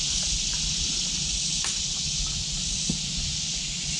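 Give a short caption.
Steady high insect drone from the trees.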